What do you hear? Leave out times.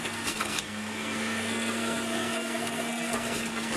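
Centrifugal juicer running on its high speed setting, grating carrots.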